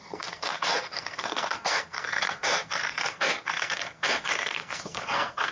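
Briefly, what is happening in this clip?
Scissors cutting through a folded sheet of paper along a drawn half-heart line. A few scattered clicks and paper rustles come first.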